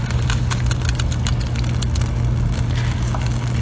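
Plastic spoon stirring and mashing chickpeas in a thick coconut-milk sauce in a pot, giving soft, irregular clicks and scrapes over a steady low hum.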